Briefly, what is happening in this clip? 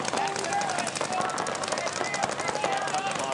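Paintball markers firing in rapid, continuous strings, several guns at once, with voices shouting over the shooting.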